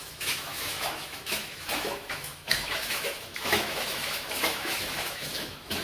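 Irregular wet sloshes and squelches of laundry being trodden underfoot in a steel basin of water.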